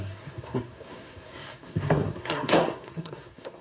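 Flight case with metal corners being carried and set down on a wooden table, giving a few knocks and thuds, with low voices murmuring.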